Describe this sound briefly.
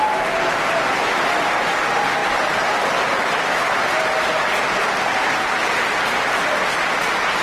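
Large opera-house audience applauding steadily, with scattered voices calling out above the clapping.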